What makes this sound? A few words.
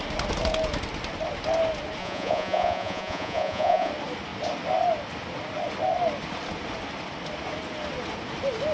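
spotted dove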